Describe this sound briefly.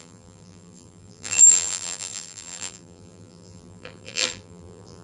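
Handling noise of metal engine parts and tools.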